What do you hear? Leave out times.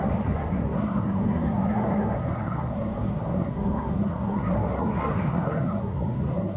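Low rumble from a power-station chimney collapsing under demolition, fading slowly, with a steady low hum underneath.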